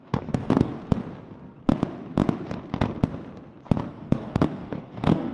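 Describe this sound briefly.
Aerial firework shells bursting in a display.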